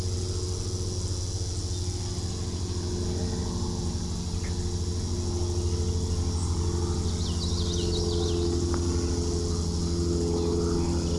Grass Lake Sanctuary - Insects Near the Pond
A magical spot, as the pathway opens up the scenery to the expansive pond area. Just before you get there, stop and listen to all of the insects singing.
WLD, Phonography, Grass Lake Sanctuary